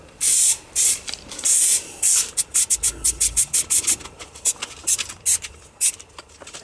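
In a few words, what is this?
spray paint can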